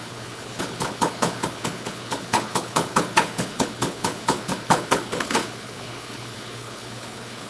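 Cleaver chopping rapidly into raw chicken thigh on a foil-lined steel tray: about two dozen quick strikes, roughly five a second, starting about half a second in and stopping about five and a half seconds in, over a steady hum.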